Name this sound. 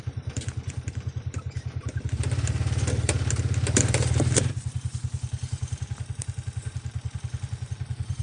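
motorcycle engine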